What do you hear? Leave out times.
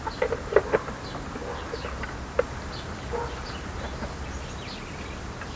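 Hens feeding on scattered feed close by.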